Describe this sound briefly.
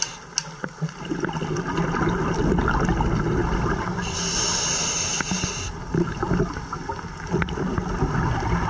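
Scuba diver breathing through a regulator underwater.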